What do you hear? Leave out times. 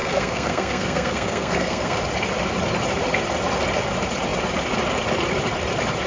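Steady outdoor background noise.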